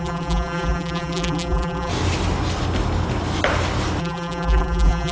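Silicone whisk stirring dry flour and crushed walnuts in a plastic bowl: soft, irregular scratching and rubbing, with one sharp tap about three and a half seconds in, over a steady low hum.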